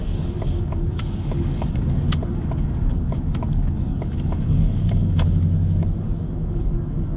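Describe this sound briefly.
Ford Mustang GT's 5.0 V8 running as the car is driven.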